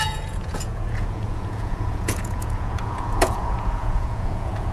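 Wind buffeting the microphone. Over it come a few sharp metallic clinks and clicks as fishing rods and reels are handled, the first one ringing briefly.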